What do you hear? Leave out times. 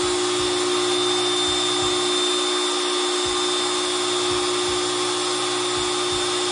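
Genmitsu 710W trim router running free as a CNC spindle at speed setting 4.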